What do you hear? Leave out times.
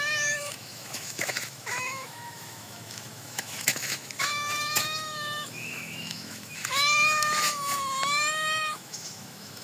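Domestic cat meowing repeatedly.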